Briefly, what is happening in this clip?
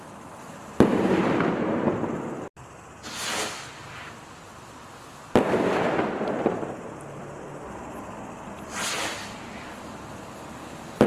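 Standard Fireworks Galactica flash rockets fired one after another, about six in all. Each gives a short, high hissing whoosh as it launches.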